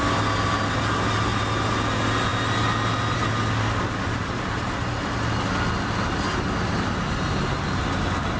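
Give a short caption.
Triumph TR7 race car's engine heard from on board at racing speed.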